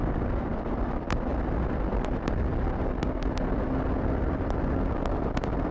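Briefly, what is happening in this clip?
Wind blast buffeting the microphone on a single-cylinder KTM Duke 390 motorcycle accelerating at highway speed, a loud, dense rumble with the engine underneath and scattered sharp crackles.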